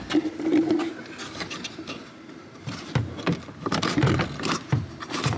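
Irregular plastic clicks and knocks with light scraping as a hand works the clip and rod of a Fiat 500's inner door handle assembly loose, most of the knocks coming in the second half.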